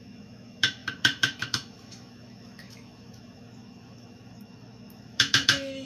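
A small metal spoon tapped against the rim of a container to knock off measured powder: a quick run of about six sharp taps about half a second in, then three more near the end, the last leaving a short ring.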